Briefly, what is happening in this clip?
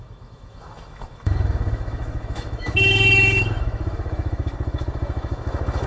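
Motorcycle engine idling.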